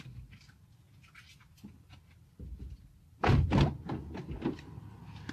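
A flathead screwdriver prying a plastic dome light cover out of a car's headliner: faint clicks, then a loud clatter of knocks about three and a half seconds in, trailing off into a few lighter clicks.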